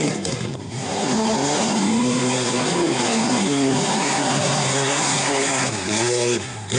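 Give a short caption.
Pickup truck engines revving hard through mud-pit runs, their pitch rising and dropping again and again as the drivers work the throttle.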